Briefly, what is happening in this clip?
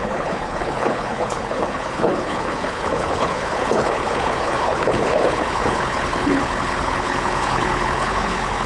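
Ford F-350 Super Duty pickup's engine running.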